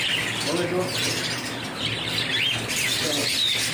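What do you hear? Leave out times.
A cage full of cockatiels and budgerigars calling.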